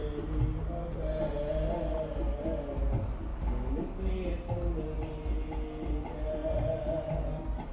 Reading, UK - Nagar Kirtan
This is the sound of the Nagar Kirtan celebrations. In Punjabi this means "town hymn singing" and this celebration is one of the ways in which the Sikh community mark the start of their new year.
10 May